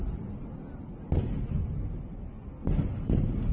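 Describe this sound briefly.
Five sharp distant blasts, each trailing a short rolling echo, the last two close together, over a low rumble that slowly fades away: explosions during a rocket barrage.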